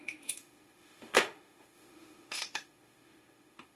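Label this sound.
sewing machine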